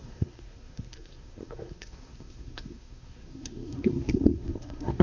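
People sipping and swallowing beer: scattered small mouth and lip clicks at first, then louder gulping and mouth sounds from about four seconds in, with a short hiss near the end.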